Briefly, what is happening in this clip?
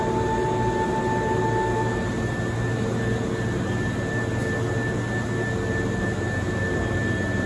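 Hankyu 7300-series electric train standing at the platform, its onboard equipment giving a steady hum and whir.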